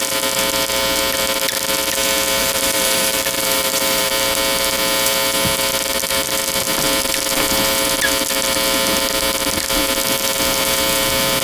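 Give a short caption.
VLF natural radio through a loop-antenna receiver: irregular crackling clicks of sferics from distant lightning, with occasional tweeks, over a steady buzz of mains hum.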